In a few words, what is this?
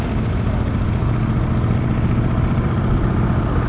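boat engine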